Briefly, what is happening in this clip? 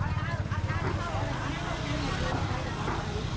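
A small motorcycle engine running at idle close by, a steady low pulsing, under the chatter of voices in a busy market.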